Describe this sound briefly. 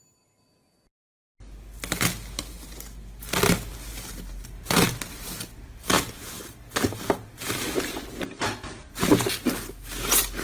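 Hands squeezing, pressing and poking thick slime.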